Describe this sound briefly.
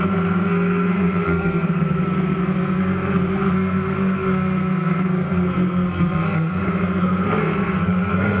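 Motors and propellers of the radio-controlled aircraft carrying the camera, a steady hum and whine heard from on board.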